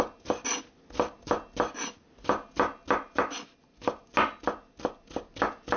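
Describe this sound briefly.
A chef's knife chops aubergine on a wooden cutting board in quick runs of sharp strikes.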